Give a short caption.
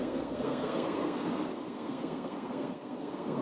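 Wind rushing over the microphone and a snowboard sliding and scraping over packed snow.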